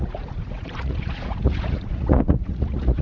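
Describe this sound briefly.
Wind buffeting the camera microphone in uneven gusts, with small waves splashing against the kayak hulls.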